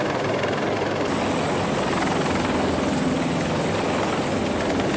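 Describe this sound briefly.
CH-53 heavy-lift helicopter hovering close by, with loud, continuous rotor and turbine noise. The sound changes abruptly several times, as between separate recordings.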